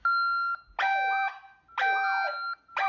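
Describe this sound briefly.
Alarm siren of an ADT Safewatch Pro 3000 security system sounding.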